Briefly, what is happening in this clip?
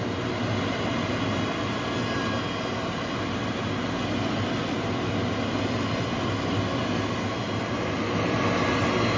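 Propeller copy lathe's spinning cutter wheel cutting into a laminated wood propeller blank.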